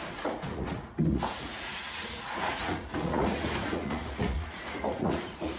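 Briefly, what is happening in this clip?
Rustling and crinkling of a large pasted sheet of lining paper being flexed and pushed down behind a radiator.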